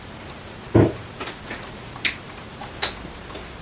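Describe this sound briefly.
Scattered clicks and knocks of plastic bottles, caps and a funnel being handled on a workbench.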